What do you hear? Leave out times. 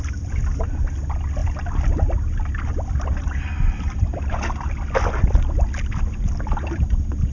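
Wind rumbling on the microphone over water lapping against a small boat's hull, with scattered light knocks and clicks.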